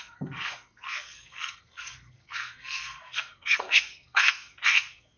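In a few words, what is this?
scraping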